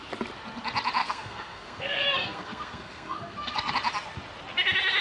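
Goats bleating: four calls in quick succession, most of them quavering, with the last one the loudest.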